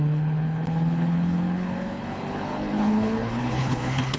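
Car engine accelerating hard under load, heard from inside the cabin: its pitch climbs steadily, dips about two seconds in as it changes gear, then climbs again. A few sharp clicks come near the end.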